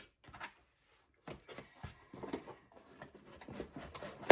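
Cardboard box being handled and its flaps pulled open: scattered scraping and rustling of cardboard, with a loud thump about four and a half seconds in.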